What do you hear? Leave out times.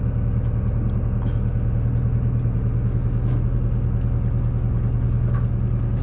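A party fishing boat's engine running steadily: a constant low hum that holds one pitch throughout.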